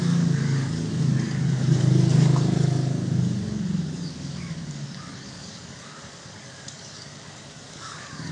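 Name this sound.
vehicle engine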